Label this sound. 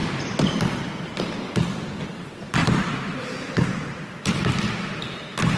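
basketball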